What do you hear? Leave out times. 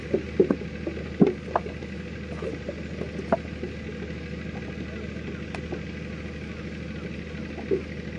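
Wet clay slapped and pressed by hand into a wooden brick mould, heard as scattered short thuds and knocks, over a steady low mechanical drone.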